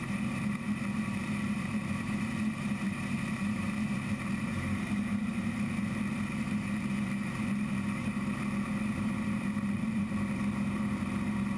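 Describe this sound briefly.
Zlin aerobatic plane's piston engine and propeller running steadily and loudly, heard from inside the closed cockpit.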